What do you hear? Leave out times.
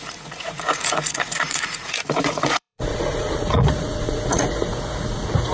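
Small metal bolts and parts clinking and tapping against an electric motor's metal housing as they are handled.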